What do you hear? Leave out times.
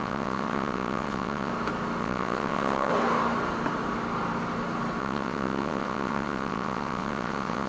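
High-pressure sewer jetter's engine and pump running steadily while the jetting hose works inside a blocked house rainwater drain pipe.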